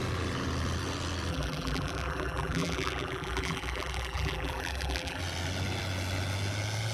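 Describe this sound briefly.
Off-road 4x4 engines revving under heavy load as they plough through deep mud and water, the engine note rising and falling several times.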